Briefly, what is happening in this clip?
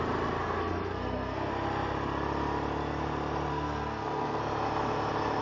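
ATV engine running while riding, its pitch stepping up and down with the throttle, under steady wind and road noise.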